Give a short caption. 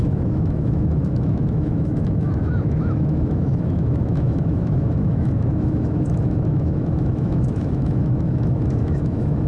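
Steady, deep rumble inside the cabin of a JR L0 series maglev train running levitated at about 500 km/h through a tunnel, with a faint steady hum over it.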